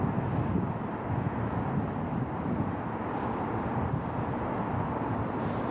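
Docklands Light Railway B2007-stock train running into a station platform: a steady rush and rumble of the train on the track, with a faint high whine coming in near the end.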